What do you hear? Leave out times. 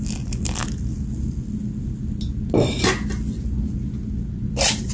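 Wooden spoon stirring thick blended bean batter for koki in a metal pot, just after a little warm water is poured in: soft squelching with a couple of sharper knocks of the spoon against the pot.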